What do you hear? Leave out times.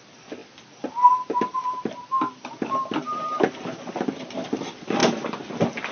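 Scattered small clicks, taps and scrapes of thick 6-gauge cables being handled and worked into the terminals of a wall-mounted solar charge controller.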